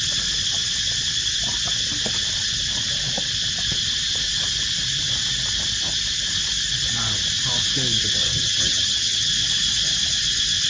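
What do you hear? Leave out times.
Dense, steady chorus of insects buzzing at a high pitch.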